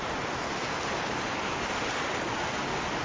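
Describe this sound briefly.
Small surf on a sandy beach.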